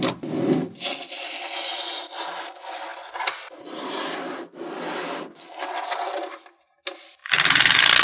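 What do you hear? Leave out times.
Small neodymium magnetic balls clicking and snapping together as rows and strips of them are laid down and joined on a hard tabletop. Two longer stretches of dense rattling and scraping come as whole strips of balls are slid or rolled into place.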